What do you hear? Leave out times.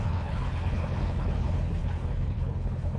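Ford 4600's 3.3-litre three-cylinder diesel engine running steadily, without revving.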